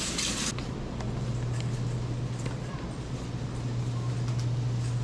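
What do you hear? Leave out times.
Grocery store interior ambience: a steady low electrical hum throughout.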